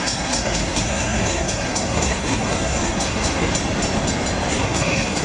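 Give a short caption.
Freight train of covered hopper cars rolling past a grade crossing at speed: a steady rumble and clatter of steel wheels on the rails.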